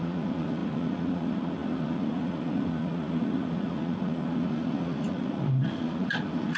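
Steady low fan-like hum in a small room, with a dull thump about five and a half seconds in, two sharp clicks just after it, and a fainter click near the end.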